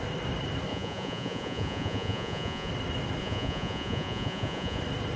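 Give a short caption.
Mobile crane's engine running steadily while it holds a suspended rooftop air-conditioning unit, a low rumble with a steady high whine over it.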